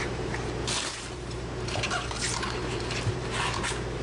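Hands handling a hinged black card box and its wrapping on a stone countertop: irregular rustling with a sharp click about two seconds in.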